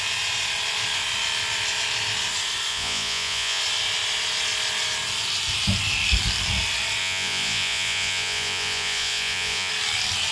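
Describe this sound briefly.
Electric dog-grooming clippers running with a steady buzz as they trim an Airedale terrier's coat. A few short, dull low thumps come in along the way.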